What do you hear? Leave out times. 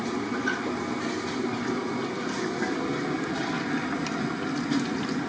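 Liquid pouring and sloshing as water is added to a steel pot of curry gravy and stirred with a ladle.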